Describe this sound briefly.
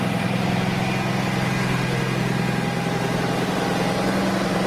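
Diesel engines of heavy trucks running steadily at low speed as they roll past one after another, a constant low engine hum.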